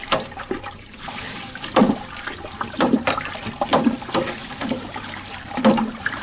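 Crushed Pilsner malt pouring from a stainless steel bowl into the strike water in a Grainfather mash tun, a steady hissing, splashing rush as the grain is mashed in. Several sharp knocks come through it.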